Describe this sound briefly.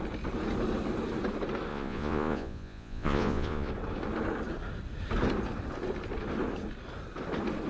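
Mountain bike riding fast down a dirt trail: a steady rush of tyre and trail noise with wind buffeting the microphone, dipping briefly a few times.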